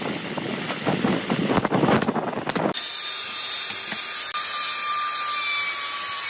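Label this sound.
table saw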